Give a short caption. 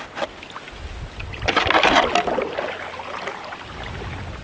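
Canoe paddles dipping and splashing in calm river water as a canoe pulls away from the bank.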